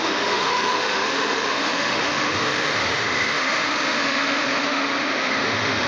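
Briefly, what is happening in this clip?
Chevrolet 4.1 L inline-six engine running steadily on wood gas from a gasifier and driving an alternator. Its speed wavers slightly a few times.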